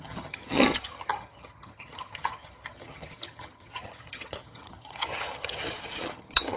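Crunchy food being bitten and chewed, with many short crackling clicks and a louder crunch about half a second in.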